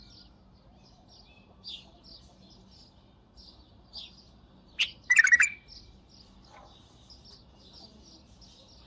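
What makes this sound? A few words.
bulbul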